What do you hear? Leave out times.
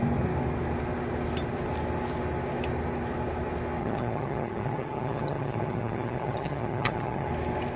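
A truck engine idling steadily.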